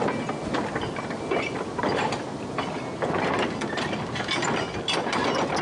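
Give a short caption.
Quarry Hunslet 0-4-0T narrow-gauge steam locomotive passing slowly with a train of wooden wagons: a busy run of irregular clanks and rattles from the wheels and wagons on the track.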